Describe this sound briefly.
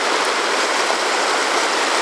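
Fast rocky river rushing over boulders in pocket water: a steady, loud whitewater rush.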